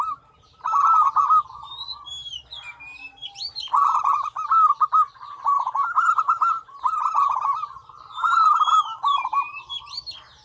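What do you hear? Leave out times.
Zebra doves (perkutut) cooing.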